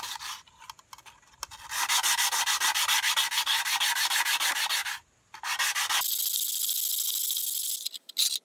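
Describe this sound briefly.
Rubbing rust off an old sheet-metal money-box lid by hand with rapid back-and-forth strokes.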